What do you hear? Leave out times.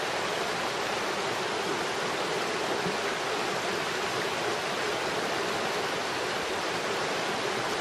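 Steady rush of a small, clear mountain stream running over shallow rocky riffles.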